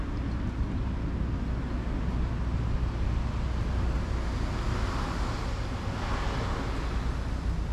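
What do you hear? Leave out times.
Street traffic: a steady low rumble of road vehicles.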